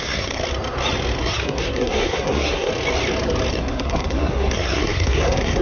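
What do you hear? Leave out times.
Fishing reel being cranked to bring a hooked tuna up to the boat, with scattered light clicks, over the steady low hum of the boat's motor running slowly in gear.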